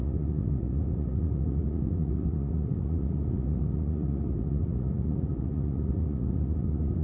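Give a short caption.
Steady low rumble of an Airbus A321-200's CFM56 engines and airflow, heard from inside the passenger cabin. It holds constant, with no rise or fall in power.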